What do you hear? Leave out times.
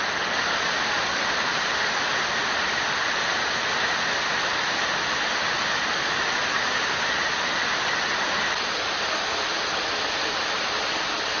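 River water rushing steadily.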